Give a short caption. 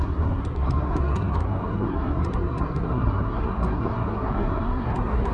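Fat-tire e-bike's electric motor whining steadily at cruising speed.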